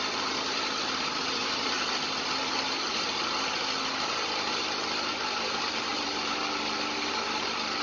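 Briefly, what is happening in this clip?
Small single-cylinder two-stroke motorized-bicycle kit engine running.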